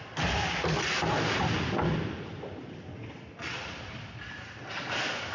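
Thuds and bangs of inline hockey play in an arena: a sudden loud impact about half a second in, a dense clattering stretch after it, and further knocks later, echoing in the hall.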